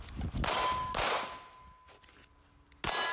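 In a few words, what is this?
handgun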